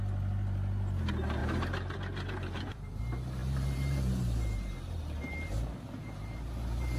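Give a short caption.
Diesel engine of a Komatsu D20P bulldozer working under load, its pitch rising and falling again and again as it pushes.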